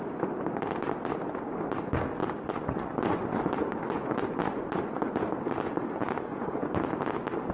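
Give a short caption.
Aerial fireworks display.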